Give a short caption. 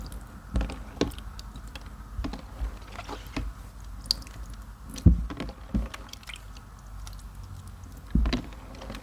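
Two wet mesh bath loofahs squeezed and kneaded by hand in soapy water.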